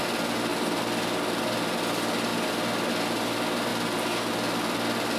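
Steady mechanical hum, unchanging in level and pitch, like a motor running at constant speed.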